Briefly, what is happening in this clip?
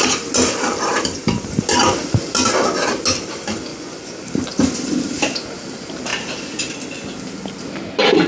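A steel ladle stirs and scrapes sliced onions frying in oil in a pressure cooker, clinking often against the metal pot over a light sizzle.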